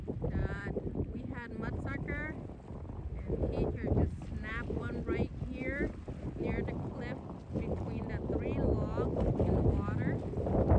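Wind buffeting the microphone, a heavy, uneven low rumble, with people talking over it on and off.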